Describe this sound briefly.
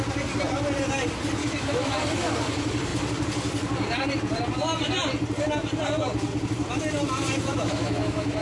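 An engine running steadily, with indistinct voices talking in the background.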